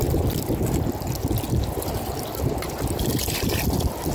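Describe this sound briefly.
Water pouring over raw meat in a plate and splashing onto sandy ground as the meat is rinsed, with small clicks of handling. Gusty wind rumbles on the microphone throughout and is the loudest sound.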